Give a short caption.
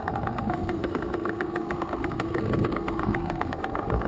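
Dirt bike engine idling steadily, growing louder as it is approached.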